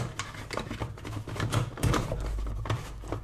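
Hollow plastic pieces of a giant 3x3 Rubik's cube, about 18 cm a side, clicking and knocking as hands shift and turn it, with a duller knock a little past one and a half seconds in.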